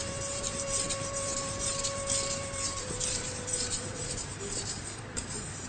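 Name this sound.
knife sharpening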